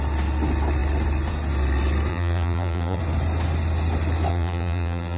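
Caterpillar motor grader's diesel engine running steadily with a loud, deep hum as the machine moves along a dirt road.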